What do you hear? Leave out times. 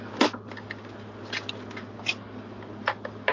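Irregular light clicks and taps of a plastic electric die-cutting machine, metal dies and paper being handled and set down on a craft mat, over a steady low hum.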